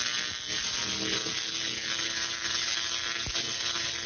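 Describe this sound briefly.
Tesla coil spark discharges firing continuously: a steady, harsh electrical buzz whose pitch drifts slowly up and down.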